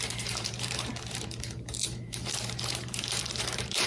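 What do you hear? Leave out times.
Plastic parcel packaging crinkling and crackling as it is opened and handled.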